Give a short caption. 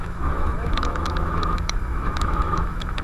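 Fishing boat's engine running steadily under wind noise, with scattered sharp ticks throughout.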